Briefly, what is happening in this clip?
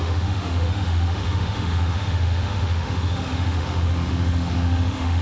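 Piston engines of several small aerobatic propeller planes running on the ground together, a loud, steady low drone.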